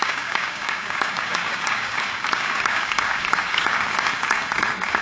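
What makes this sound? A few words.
audience applause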